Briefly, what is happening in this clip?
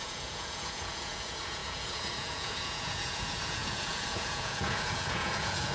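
Steam-hauled passenger train approaching and passing, growing steadily louder.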